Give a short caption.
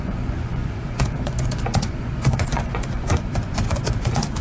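Typing on a computer keyboard.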